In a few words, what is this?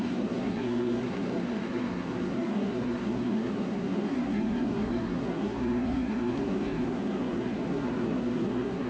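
espresso machine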